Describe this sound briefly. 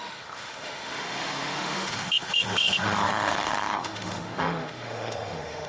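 A rally car's engine at full throttle on a gravel stage, growing louder as the car approaches and passes close by, with a few sharp cracks at its loudest.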